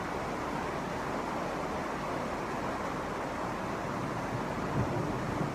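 Steady, even hiss of heavy rain.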